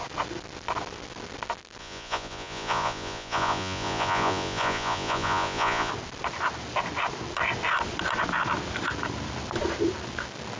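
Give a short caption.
Cloth towel rubbing a black cat's fur.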